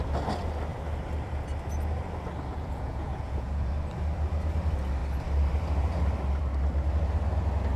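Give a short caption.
Heavy diesel earthmoving machinery running with a deep, steady rumble, with a few faint knocks.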